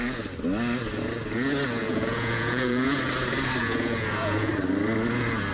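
Dirt bike engine heard from the rider's helmet camera, revving up and down with the throttle at low speed, its pitch rising and falling about once a second.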